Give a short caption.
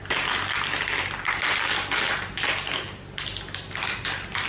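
Plastic snack wrapper crinkling and rustling irregularly as it is pulled open by hand.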